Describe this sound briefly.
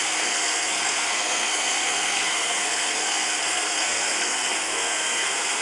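Electric craft heat tool (embossing heat gun) switching on and running steadily, a continuous rush of hot air used to dry a wet layer of black gesso.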